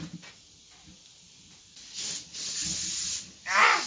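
Aerosol can of flammable spray hissing in two short bursts, about two seconds in and again a moment later, as it is sprayed into a tyre to fill it with vapour for seating the bead with fire. A brief voice-like sound rising and falling near the end.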